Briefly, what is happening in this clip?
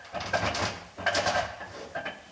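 Metal clanking and scraping as a Porsche 915 transaxle's intermediate housing and gear shift rod are worked loose and slid off the gear shafts.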